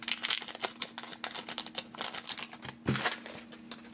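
Foil booster-pack wrapper crinkling and crackling in quick little rustles as the trading cards are slid out of it, with one louder thump about three seconds in. A faint low hum runs underneath.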